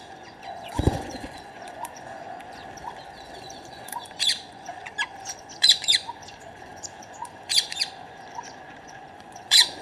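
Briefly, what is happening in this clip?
Rose-ringed parakeets giving short, sharp calls at irregular intervals.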